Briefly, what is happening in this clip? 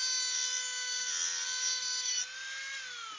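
Dremel rotary tool with a metal grinding wheel spinning up to a steady high whine and grinding the edge of a lawnmower blade with a hiss.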